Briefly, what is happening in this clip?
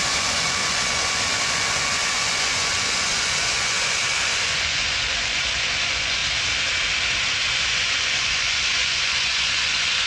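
Aircraft engines running loud and steady: a wide rush of noise with a steady high whine over it.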